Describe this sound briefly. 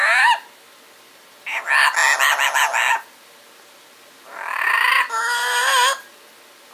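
Yellow-headed amazon parrot sleep-talking: about nine short bouts of mumbled, speech-like chatter with sliding pitch, separated by brief pauses.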